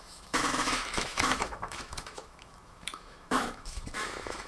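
Pages of a hardcover picture book being turned and handled: paper rustling and crinkling in two bursts, starting about half a second in and again about three and a half seconds in.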